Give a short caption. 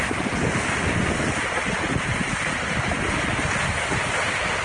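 Bow wave rushing and splashing along the hull of a boat under way.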